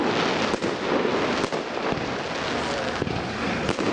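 Aerial firework shells bursting in a professional fireworks display: several sharp bangs over continuous crackling.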